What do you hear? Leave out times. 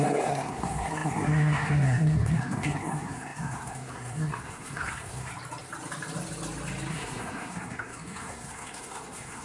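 Small garden pond fountain running, a thin jet of water from a statue splashing into the pond.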